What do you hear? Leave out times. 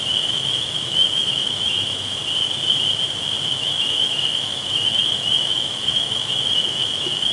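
Steady chorus of crickets: one continuous high trill that never pauses.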